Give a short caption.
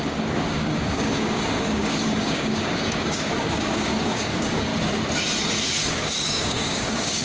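Indian Railways passenger coaches running on the track, heard from an open door: a steady rumble with wheel clicks over the rail joints.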